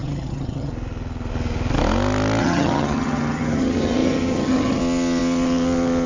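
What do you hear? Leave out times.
Dirt bike engine revving as it is ridden through soft sand. The pitch climbs and drops several times as the throttle opens and gears change.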